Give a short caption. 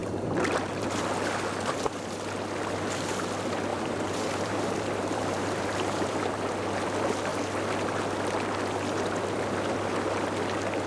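Rushing water, a steady loud wash of noise.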